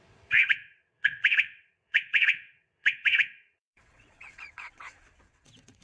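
A bird calling loudly four times, about a second apart, each call made of two or three quick harsh notes. A few fainter, gliding calls follow in the second half.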